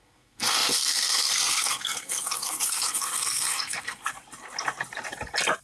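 Kitchen tap water running into a small bowl that holds a sink basket strainer plug, filling it with water over vinegar. The water starts about half a second in and is loudest at first, then softer as the bowl fills. A short knock comes near the end.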